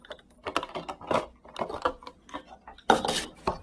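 Thin clear plastic bottle, cut open with holes in its sides, crackling and clicking as it is handled with a gloved hand: a run of irregular light clicks, with the loudest clatter about three seconds in as it is set down on a wooden table.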